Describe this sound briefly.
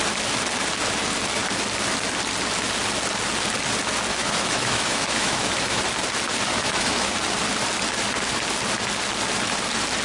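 Steady rain falling, dotted with a few sharper single drops.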